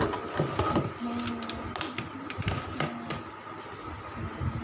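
Irregular clicks, knocks and clatter of hands rummaging through a wooden chest of drawers.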